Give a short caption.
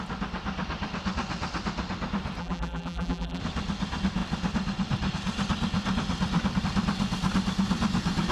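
Steam locomotive hauling passenger coaches, its rapid exhaust beat growing steadily louder as it approaches and draws level.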